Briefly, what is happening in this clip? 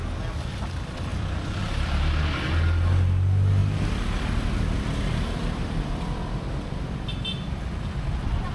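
Busy city street traffic passing close by: motorcycle and car engines running past on a wet road, with a horn sounding now and then.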